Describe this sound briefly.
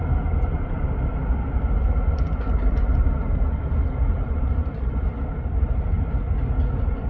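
Steady rumble of road traffic on a busy dual carriageway, with a faint steady high hum over it.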